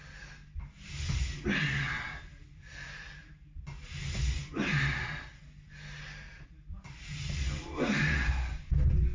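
Hard breathing and the rub of the cable running over the pulleys of a home lat pulldown machine, surging with each pull about every three seconds. A low thump comes near the end.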